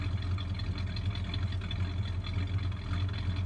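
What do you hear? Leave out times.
A 1965 Pontiac GTO's 389 V8, fed by a Holley 650 double-pumper carburettor, idling steadily through its exhaust.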